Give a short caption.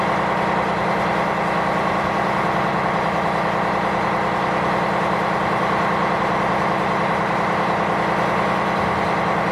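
Steady diesel engine drone from the ships, a constant low rumble with an unwavering hum.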